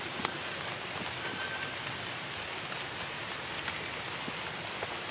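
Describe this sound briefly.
Steady rain falling.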